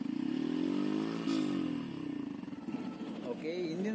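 Yamaha FZ-X's 149 cc single-cylinder engine given one throttle blip: its pitch climbs for about a second and a half, then falls back toward idle.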